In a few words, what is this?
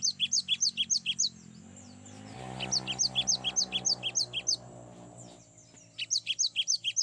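tit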